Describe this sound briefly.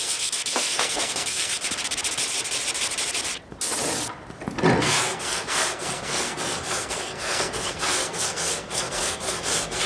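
Hand block sanding of a car trunk lid's primer surfacer with 220-grit paper on a sanding block.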